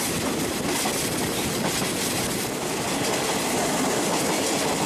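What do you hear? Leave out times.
Express passenger train of the State Railway of Thailand running along the line, heard from an open carriage window: a steady rumble of wheels on rail with a continual clatter over the rail joints.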